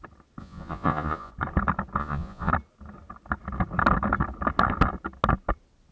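Fake-fur coat rubbing and brushing against the camera's microphone: irregular scuffing with many sharp clicks, loudest about three and a half to four and a half seconds in, then dying away near the end.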